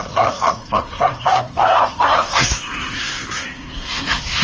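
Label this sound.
hen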